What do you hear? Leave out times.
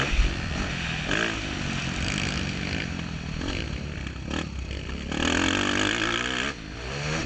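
Dirt bike engine under hard riding, its pitch repeatedly climbing as it accelerates and dropping as the rider backs off. Frequent sharp rushes and knocks of noise are mixed in.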